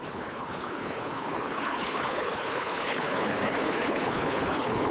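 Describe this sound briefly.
Steady road traffic noise.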